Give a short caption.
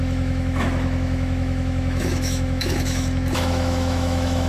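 Compact track loader's diesel engine running steadily, with a few clanks of sheet metal being handled.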